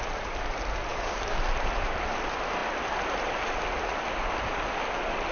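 Steady rush of flowing river water, with a low wind rumble on the microphone.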